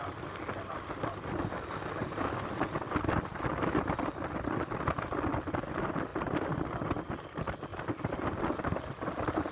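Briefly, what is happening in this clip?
Wind buffeting the microphone on a moving motorcycle, over the bike's engine and tyre noise.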